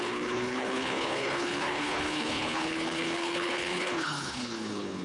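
Honda Civic Type R's turbocharged 2.0-litre four-cylinder, breathing through a catless downpipe and AWE Touring exhaust, pulling under full load on a hub dyno with the revs climbing steadily. About four seconds in the throttle closes and the revs fall away.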